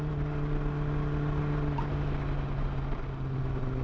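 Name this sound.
motorcycle engine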